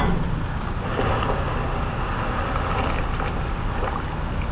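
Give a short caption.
Granulated sugar poured from a metal bowl into a stainless steel pot of boiling water.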